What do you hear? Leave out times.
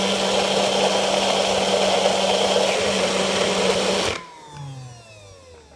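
Personal bullet-style blender blending a strawberry milkshake: a few clicks as the cup is pressed onto the base.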